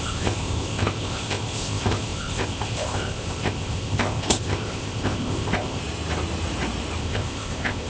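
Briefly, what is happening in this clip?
Inside a 1999 NovaBus RTS transit bus under way: a steady low engine drone, with constant rattles and clicks from the body and fittings.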